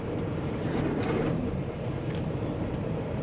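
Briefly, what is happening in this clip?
Cab sound of a 2016 Kenworth T680 semi truck, its PACCAR MX13 diesel engine running steadily under road and tyre noise as it creeps through slow traffic.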